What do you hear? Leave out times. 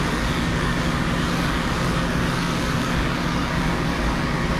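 Steady, loud whir of electric pet-grooming equipment with a low motor hum.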